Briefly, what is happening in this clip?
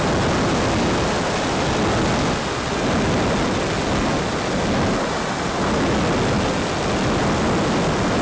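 Loud, steady wind rush on the onboard camera of a Go Discover FPV electric model plane in flight, with the faint steady whine of its upgraded brushless motor and propeller underneath.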